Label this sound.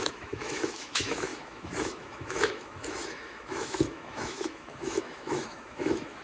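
fleshing knife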